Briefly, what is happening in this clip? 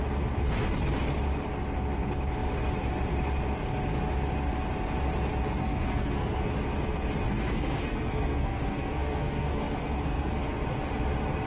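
A Scania CN94UB Omnicity single-deck bus's diesel engine running under way, heard from inside the cabin: a steady low drone whose engine note drifts slowly as speed changes.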